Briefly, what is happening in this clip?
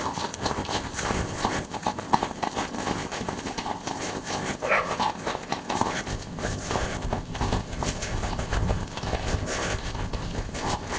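Horses' hooves clip-clopping at a walk on a track and paved lane, heard from the saddle, a steady run of irregular hoof strikes.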